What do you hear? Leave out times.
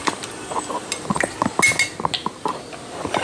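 A ladle stirring mutton soup in an aluminium pressure cooker, with liquid sloshing and scattered sharp clinks and knocks of metal on the pot.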